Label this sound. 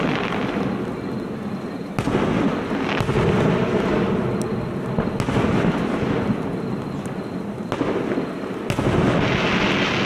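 fireworks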